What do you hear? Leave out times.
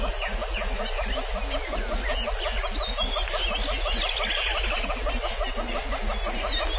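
Evening bush chorus of insects and birds.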